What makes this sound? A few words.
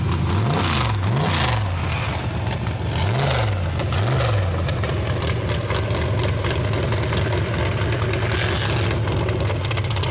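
Jeep engine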